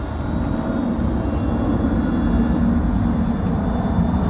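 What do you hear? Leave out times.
Radio-controlled OV-10 Bronco model airplane flying overhead.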